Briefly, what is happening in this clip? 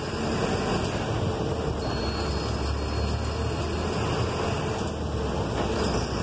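City bus driving in traffic, heard from the driver's cab: a steady low engine drone with road noise.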